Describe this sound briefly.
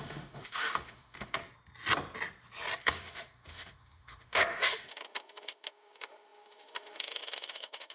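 A knife chopping onion and bok choy on a plastic cutting board: runs of quick sharp knocks with short breaks.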